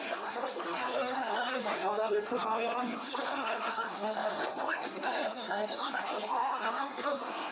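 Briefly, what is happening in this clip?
A large crowd of spectators chattering loudly, many voices talking over one another.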